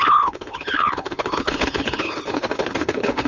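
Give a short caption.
Rapid plastic clicking from a Pie Face Showdown toy as its buttons are mashed, with a couple of short squeals from the players.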